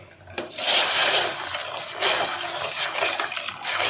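Soaked rice with its water being tipped into a steel pot of boiling water: a sloshing, splashing rush of water that starts about half a second in and goes on, rising and falling.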